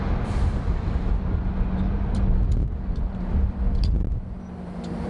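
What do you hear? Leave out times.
A Volvo city bus drives past with a steady engine hum.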